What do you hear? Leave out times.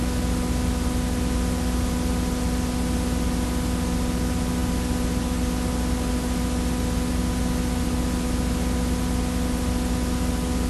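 Steady hum with several fixed tones over an even hiss, and nothing else: the noise floor of a recording without any sound of its own.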